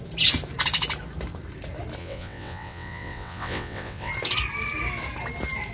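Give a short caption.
Caged budgerigars calling and fluttering: scattered sharp chirps.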